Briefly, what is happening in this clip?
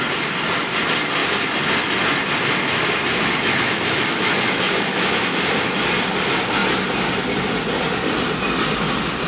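Freight train of flatcars rolling steadily past.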